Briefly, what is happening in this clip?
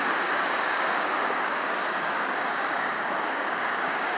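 Ocean surf breaking against a rocky shore, a continuous wash of crashing waves.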